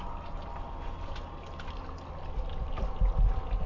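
Water trickling and splashing beside a small boat, over a low rumble and a faint steady hum. The rumble swells about three seconds in.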